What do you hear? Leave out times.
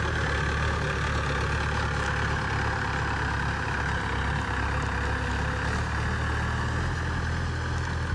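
Vehicle engine running steadily under way, a low, even hum that slowly fades.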